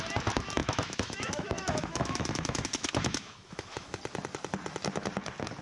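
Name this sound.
paintball gun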